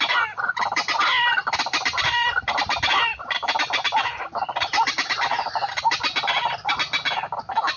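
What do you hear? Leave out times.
Watercock calls.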